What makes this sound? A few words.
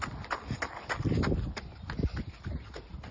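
footsteps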